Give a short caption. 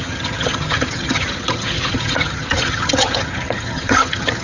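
Chicken legs frying in red spice paste in a metal wok, sizzling, with a metal ladle scraping and knocking against the wok again and again as the pieces are stirred.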